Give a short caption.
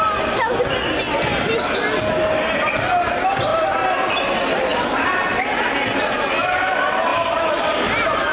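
A basketball being dribbled on a hardwood gym floor during live play, under a steady babble of crowd and player voices in a large gym.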